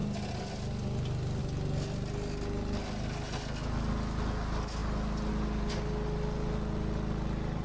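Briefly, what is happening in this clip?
Lawn mower engine running steadily under load.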